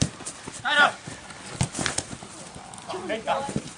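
Footballers shouting to each other across a grass pitch, about a second in and again past three seconds, over a few scattered sharp thuds of play.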